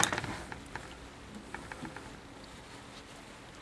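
Sharp clicks and rustling of copper magnet wire being handled by fingers at a toroid winder's core, bunched in the first half second, then faint scattered ticks.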